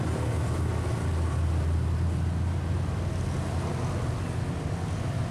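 Road traffic on a wet road: a tour coach's engine rumbling as it pulls away round a bend, mixed with passing motorcycles and tyre noise. The low rumble is strongest about one and a half seconds in, then eases.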